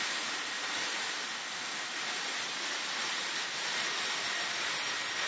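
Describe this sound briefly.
Laser cutting machine running while cutting a clear acrylic sheet: a loud, steady rushing noise with a thin, high whine on top.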